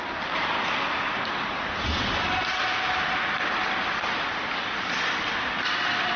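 Ice hockey play in a rink: a steady hiss of skates and arena noise broken by several sharp clacks and knocks of sticks and puck, the loudest a low thud about one and a half seconds in, like the puck or a player hitting the boards.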